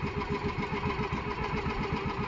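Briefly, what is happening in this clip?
Bangka (small fishing boat) engine running with a fast, even putter.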